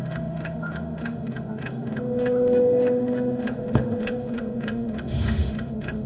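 Yantar mechanical chess clock ticking fast and evenly, about five ticks a second. A sustained low tone swells and fades about two to three seconds in, and a single sharp knock comes about four seconds in.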